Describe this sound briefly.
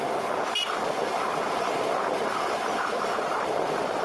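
Suzuki cruiser motorcycle riding at a steady highway speed: the engine runs evenly under a continuous rush of wind and road noise.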